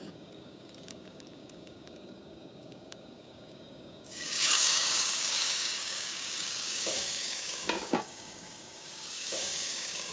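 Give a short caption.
Marinated chicken sizzling in a hot pan.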